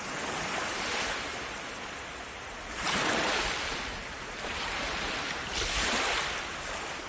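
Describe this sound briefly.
Sea waves washing in.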